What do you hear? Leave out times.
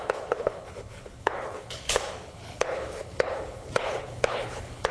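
Chalk writing on a blackboard: an irregular run of sharp taps, with a light scratch between them, as each stroke of an equation is put down.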